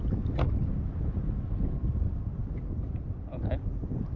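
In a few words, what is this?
wind noise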